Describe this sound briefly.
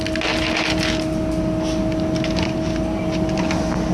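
Light scattered taps, scratches and clicks of a baby's hands on a small plastic toy hand drum.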